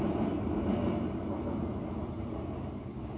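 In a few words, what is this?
train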